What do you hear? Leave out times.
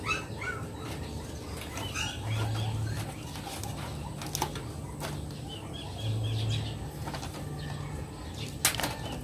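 A small caged bird fluttering and beating its wings against the wire mesh, with quick runs of short high chirps and sharp rattles of the wire, as a cat paws at the top of the cage. A low hum comes and goes underneath.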